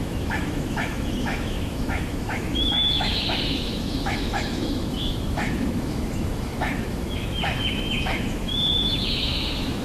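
Wild turkeys clucking and yelping in a loose, irregular series of short notes. A bird's high, steady whistled notes come in about two and a half seconds in and twice near the end.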